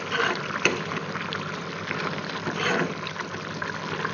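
Chicken and potato gravy simmering in a black kadai, bubbling with scattered small pops.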